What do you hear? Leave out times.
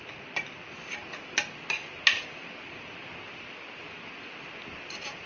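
A steel spoon clinking against a plate.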